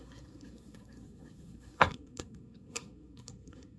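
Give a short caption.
Handling a Buldak cup noodle.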